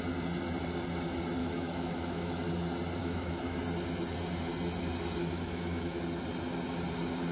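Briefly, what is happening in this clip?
Airbus A400M's four turboprop engines running as it taxis, eight-bladed propellers giving a loud, steady drone with a layered hum.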